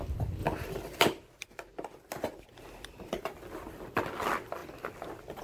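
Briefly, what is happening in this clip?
Alaskan malamute tearing into a cardboard box with its teeth: irregular bouts of cardboard ripping and crinkling tissue paper.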